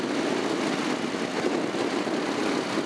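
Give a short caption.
Steady drone of a Honda NC700X motorcycle's parallel-twin engine under way, mixed with wind rush on the bike-mounted camera, with no rev changes or sudden sounds.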